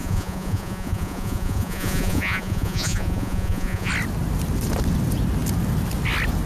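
European starlings calling at a feeding pile: about five short, harsh calls spaced a second or more apart, over a steady low outdoor rumble.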